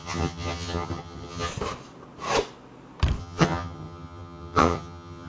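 Handling noise as the next cardboard box of graded cards is opened and gone through: rubbing and rustling broken by several sharp knocks, the loudest a little past halfway and another about four and a half seconds in.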